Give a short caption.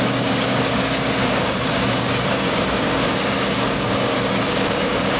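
Old combine harvesting corn: engine and machinery running steadily, a constant low hum under a loud, even rushing noise.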